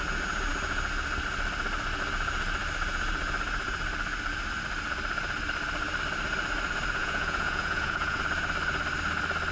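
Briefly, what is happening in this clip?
Helicycle kit helicopter's Solar T62 gas turbine running steadily on the ground with a high, even whine over the low beat of the turning rotor, heard from inside the open cockpit.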